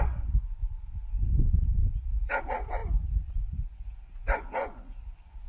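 A large dog barking in short bursts: one bark, then a quick run of three, then two more, over a constant low rumble.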